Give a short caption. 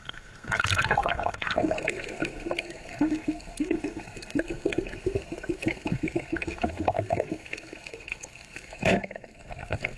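Water sloshing and rushing around a spearfisher's camera as he swims underwater and at the surface.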